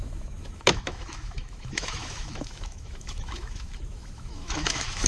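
Hooked fish splashing at the water's surface as it is brought alongside the boat to the landing net, in bursts about two seconds in and again near the end, over a steady low rumble. A single sharp knock about a second in is the loudest sound.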